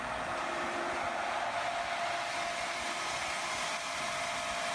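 Pentair IntelliFlo VSF variable-speed pool pump running at full speed, 3450 RPM, in its priming cycle: a loud, steady whir with a constant motor whine. It is the pump running again after its drive panel was repaired.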